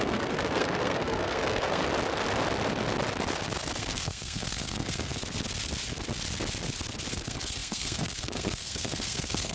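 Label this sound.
wind noise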